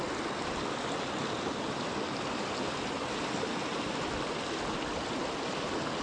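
Steady rushing of a fast mountain creek as it runs and splashes over rocks in white-water riffles.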